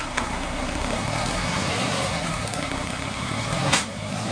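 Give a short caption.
Valtra forestry tractor's diesel engine revving up and easing off in about four long surges as it strains to pull a loaded log trailer through deep mud.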